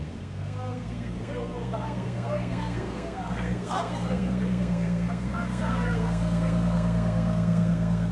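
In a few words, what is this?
car engine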